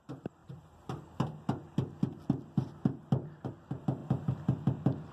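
A fingertip tapping quickly and evenly on a car's painted body panel, a steady run of short sharp knocks at about four a second.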